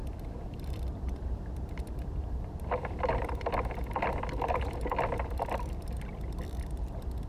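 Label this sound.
fishing reel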